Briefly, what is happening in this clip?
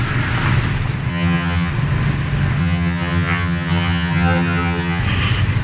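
Supermarket ambience: a steady low rumble, with faint background voices and occasional small clatters.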